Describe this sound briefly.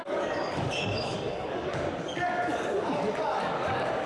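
Indoor futsal match in a sports hall: the ball being kicked and bouncing on the hard court floor, with players and spectators calling out, all echoing in the large hall.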